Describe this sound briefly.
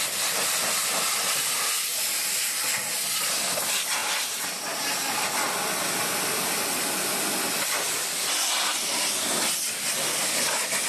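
High-pressure washer jet spraying onto a car's bodywork: a steady, loud hiss of water that dips briefly a few times as the lance moves.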